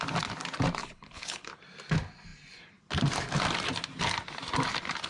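Packaging being handled and unpacked, crinkling and rustling, with a sharp snap about one and a half seconds in and a short pause about two and a half seconds in before the crinkling resumes.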